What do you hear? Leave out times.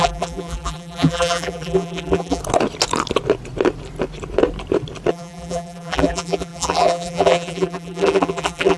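Biting and chewing of dry edible clay chunks coated in wet clay paste: a run of sharp, irregular crunches with chewing between them.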